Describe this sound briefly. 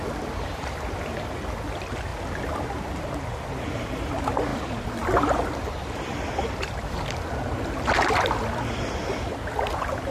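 Wading through shallow muddy floodwater.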